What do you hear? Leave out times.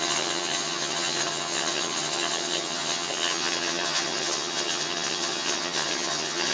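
Stick-welding (SMAW) arc from a 3/32-inch Lincoln Excalibur 7018 electrode running a hot pass on steel pipe: a steady, even crackle.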